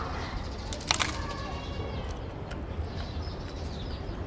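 Crunch of teeth breaking through the flaky, crisp crust of a baked char siu bun about a second in, then quiet chewing.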